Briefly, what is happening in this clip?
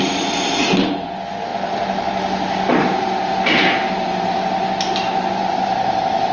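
Cordless drill-driver driving screws into a white wooden panel in several runs.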